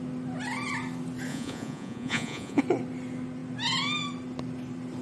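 Cat meowing twice: short calls that rise and fall in pitch, about a second in and again near four seconds in, with a brief sharp sound between them. A steady low hum runs underneath.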